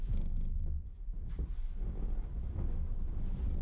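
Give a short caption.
Vinyl inflatable swim ring creaking and rubbing under someone's weight as it is ridden, in irregular squeaks over a heavy low rumble.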